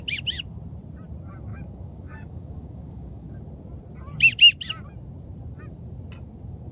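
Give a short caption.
Goose call blown in two short runs of honks.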